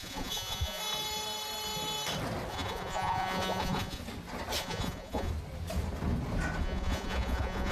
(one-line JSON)
{"title": "budapest, inside a city tram", "description": "inside a city tram, constantly run with some stops and background conversations\ninternational city scapes and social ambiences", "latitude": "47.51", "longitude": "19.05", "altitude": "108", "timezone": "Europe/Berlin"}